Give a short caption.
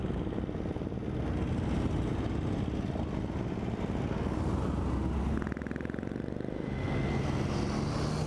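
Motorcycle and scooter engines running steadily at riding pace in a group ride, heard from the back of a moving Vespa with wind rumble on the microphone.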